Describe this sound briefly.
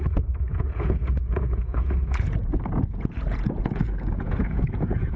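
River water splashing and churning around a kayak as it capsizes in a riffle.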